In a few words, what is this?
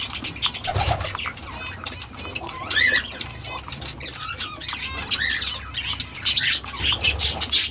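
cockatiel chick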